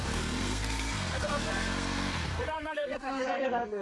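Motorcycle engine revving close by, its pitch climbing, holding and falling back before it drops away about two and a half seconds in. A voice follows in the last second.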